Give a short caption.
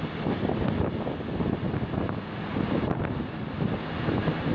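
Steady rumble of a rail maintenance vehicle riding along the track, with wind buffeting the microphone.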